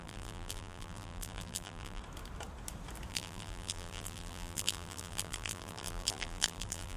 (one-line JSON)
{"title": "Immerath, Erkelenz, Germany - Immerath, church, raindrops", "date": "2012-11-01 13:40:00", "description": "Immerath church, rain drops, silent village", "latitude": "51.05", "longitude": "6.44", "altitude": "96", "timezone": "Europe/Berlin"}